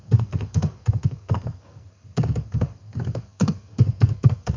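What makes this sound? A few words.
computer keyboard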